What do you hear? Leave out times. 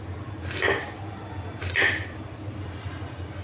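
Knife slicing through a raw nendran plantain and striking a wooden chopping board.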